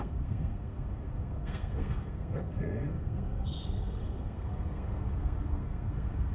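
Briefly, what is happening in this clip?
Clicks and clunks of a Honda Grace's bonnet latch being released and the bonnet lifted, over a steady low rumble.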